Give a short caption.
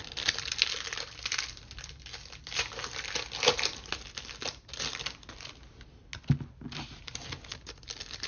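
Donruss Optic football card packs being torn open by hand, their wrappers crinkling and tearing in irregular bursts.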